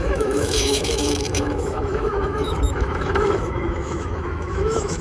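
Electric RC rock crawler's motor and gears whining at crawling speed as it climbs rock, the pitch wavering with the throttle. A brief scrape of the truck on the rock about a second in.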